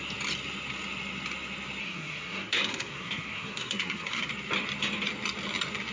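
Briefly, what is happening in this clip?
Hyundai 245LR long-reach excavator's diesel engine running steadily while the machine digs, with scattered knocks and clanks from the working bucket and boom; a few sharp knocks stand out.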